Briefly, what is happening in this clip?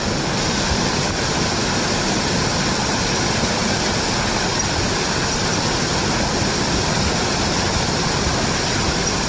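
Rushing water of a mountain stream and its falls.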